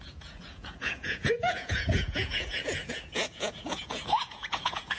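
Laughter: a run of short, quick bursts of laughing that gets louder about a second in.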